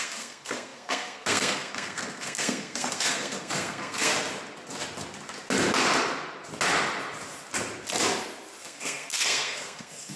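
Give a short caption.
Plastic shrink-wrap being torn and pulled off a cardboard box and the box's flaps opened.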